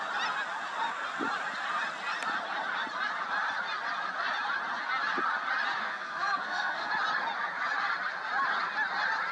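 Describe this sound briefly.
A large flock of snow geese calling in flight: a dense, steady chorus of many overlapping honks.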